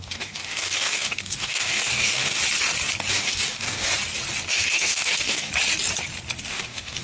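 Dry fallen leaves rustling and crackling in several short bursts as a hand works pruning shears in to cut a rose rootstock sucker at its base. Light metallic clicks come from the shears.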